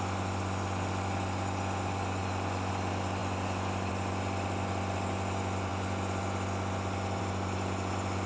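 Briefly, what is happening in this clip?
A wooden fishing boat's engine running steadily under way, a constant low drone.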